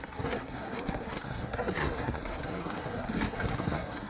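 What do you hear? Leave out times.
Wind buffeting the microphone and the tyres of a Scott E-Genius 730 electric mountain bike rolling over a rough trail, with frequent short clattering knocks from the bike.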